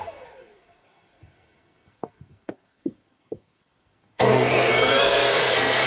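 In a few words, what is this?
miter saw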